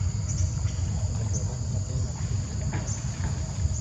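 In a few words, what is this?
insects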